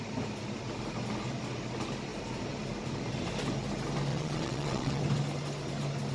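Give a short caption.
Scania K320 IA articulated bus under way, heard from the driver's seat: steady diesel engine drone with road noise.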